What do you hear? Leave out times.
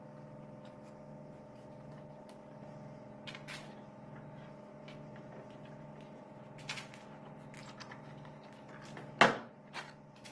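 Wooden boards knocked and set down on a workbench: scattered sharp clacks and thumps.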